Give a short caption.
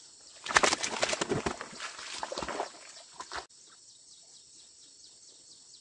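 Bare feet wading and splashing through shallow muddy water in a flooded rice paddy.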